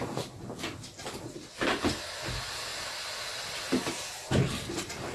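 Handling a steam-generator iron at an ironing board: three knocks as the iron is set down and picked up, the last the loudest, over a soft hiss.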